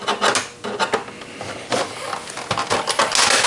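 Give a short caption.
Plastic housing of a Cisco desk phone being pried apart with a screwdriver.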